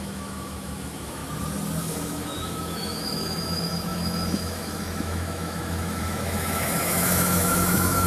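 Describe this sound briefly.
Class 158 diesel multiple unit pulling slowly past along the platform: steady diesel engine hum with thin, high wheel squeal from the rails.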